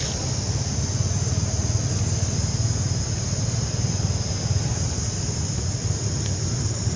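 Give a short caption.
Steady high-pitched chorus of insects trilling over a low steady rumble.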